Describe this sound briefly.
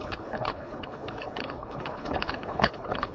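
Mountain bike rolling over a dirt trail: steady tyre noise with the chain and bike rattling and clattering over bumps, rougher in several patches.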